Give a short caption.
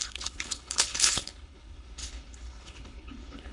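Foil wrapper of a Pokémon Paldea Evolved booster pack crinkling and tearing as it is torn open by hand.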